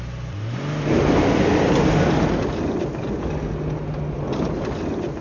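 A car engine running low, revving up in pitch about half a second in and pulling away, with a louder rush of the moving car for a couple of seconds before it settles to a steadier hum.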